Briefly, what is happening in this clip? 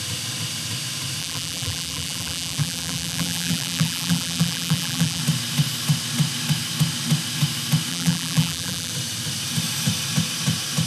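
Belt grinder with a waterfall platen running slowly while a steel knife blade is ground freehand against the abrasive belt.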